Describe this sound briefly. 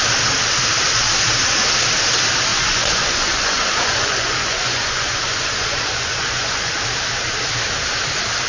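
Steady outdoor background hiss in a wooded setting.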